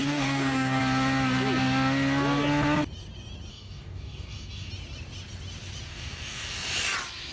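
WLtoys 124019 RC car with a 3500KV brushless motor running flat out on a speed pass: a loud, steady motor whine that cuts off suddenly about three seconds in. Near the end a rush of noise swells and fades.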